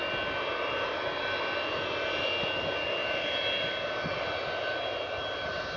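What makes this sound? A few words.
jet engine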